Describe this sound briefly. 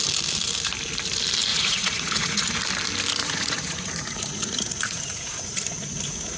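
Eggs frying in a skillet on a Coleman propane camp stove.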